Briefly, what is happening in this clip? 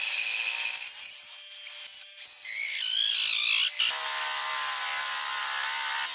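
Power drill spinning a wooden dowel through a jig of jigsaw blades, the teeth shaving it down.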